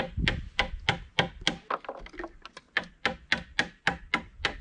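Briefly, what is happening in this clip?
Hammer striking a wood chisel, chopping a mortise into a square timber post.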